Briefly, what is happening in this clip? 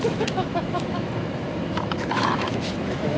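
Steady background rumble.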